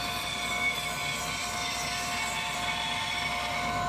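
Bandsaw with a 3/16-inch, 10-teeth-per-inch blade running and cutting through a wooden block: a steady whine over the rasp of the blade in the wood.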